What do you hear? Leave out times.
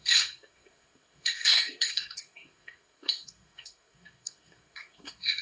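Eating sounds: scattered short clicks and clinks of chewing and a utensil.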